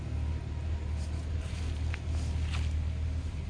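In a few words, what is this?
cast net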